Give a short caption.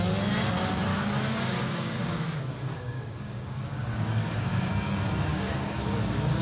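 A pack of banger racing cars running round an oval track, many engines overlapping, their pitches rising and falling as the cars accelerate and lift off.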